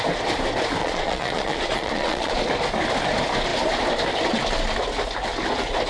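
Two plastic shaker bottles of pancake mix and water shaken hard and fast, a rapid, rhythmic sloshing rattle: the batter being mixed in the bottles.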